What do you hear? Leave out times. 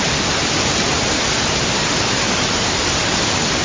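Steady, even hiss of cabin noise inside an E-3 Sentry aircraft in flight, unchanging throughout.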